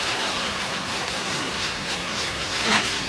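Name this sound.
knife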